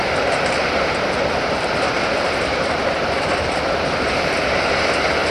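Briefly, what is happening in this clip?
Steady rushing noise of crushed rock pouring off a conveyor chute into an open hopper wagon, the train of wagons creeping slowly forward under the chute.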